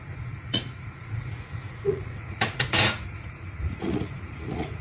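A metal spoon clinking against a small metal pan of ghee: a few sharp clinks, the loudest about three seconds in, with fainter knocks after.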